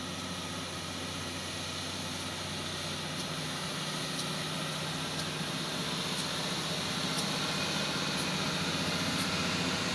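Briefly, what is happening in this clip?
Volvo truck towing two side-tipper trailers drives past.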